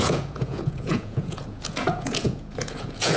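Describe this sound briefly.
Packing tape on a cardboard shipping box being cut and torn open, with scraping and rustling of the cardboard.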